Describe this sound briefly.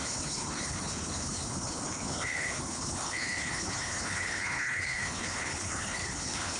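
Indian peafowl calling.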